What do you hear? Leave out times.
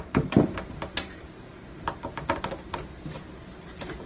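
Scattered light clicks and taps.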